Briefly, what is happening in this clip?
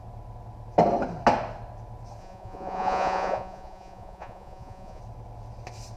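Metal parts of a 68RFE transmission clanking and knocking on a steel bench as the case is turned around and the output drum is pulled out.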